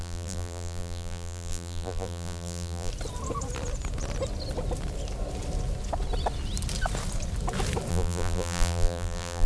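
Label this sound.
chicken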